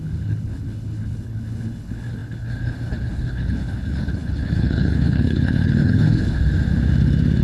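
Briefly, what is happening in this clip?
Passing city traffic.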